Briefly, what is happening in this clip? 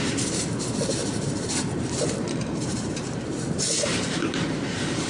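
A plastic container of sesame seeds shaken over a plate of food: scattered light clicks and small rattles.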